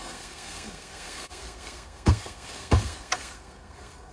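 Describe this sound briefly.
Dry leaves rustling under foot and under a plastic compost barrel as it is carried and upended onto a leaf pile.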